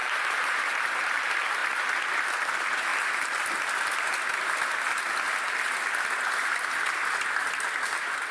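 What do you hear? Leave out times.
Concert audience applauding steadily.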